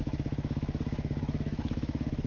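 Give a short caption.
Off-road vehicle engine running steadily while riding a rough trail.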